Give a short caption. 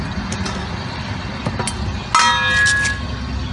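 Steel cleaver knocking on a wooden chopping block while banana flower is trimmed, with a few light knocks.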